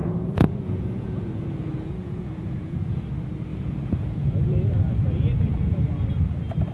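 Steady low outdoor rumble with faint, indistinct voices in the background, and one sharp click a little under half a second in.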